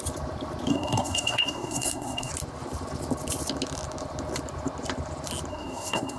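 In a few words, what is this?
handling noise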